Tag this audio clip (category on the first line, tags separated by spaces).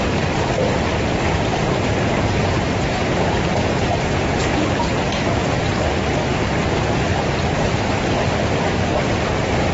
Soundscapes > Nature
Drops Rain splashing waters